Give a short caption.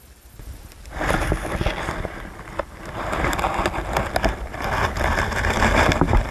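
Muffled underwater noise of a camera held beneath pond ice.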